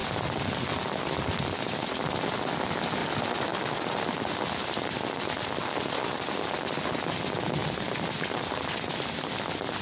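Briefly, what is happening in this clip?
Heavy rain falling steadily on trees, leaves and waterlogged ground: a dense, even hiss full of close-packed drop patters.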